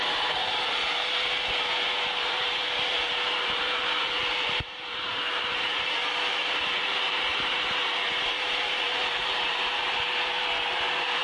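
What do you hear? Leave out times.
Canister vacuum cleaner running steadily, with a constant motor hum under the rush of air, while its flat floor nozzle is pushed back and forth over carpet and tile floor.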